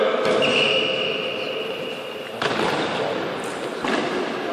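Futsal ball being kicked on a sports-hall court, two sharp thuds about a second and a half apart that echo in the hall. Before them a steady high tone lasts about two seconds.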